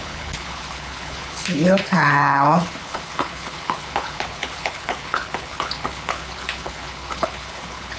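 Shredded vegetables frying in a hot pan with a steady sizzle. From about three seconds in, sharp crackles and pops come several times a second as light soy sauce is poured into the pan.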